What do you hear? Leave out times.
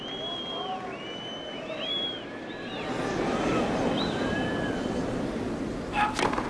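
Tennis rally on a clay court.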